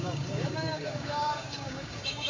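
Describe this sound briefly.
Road traffic.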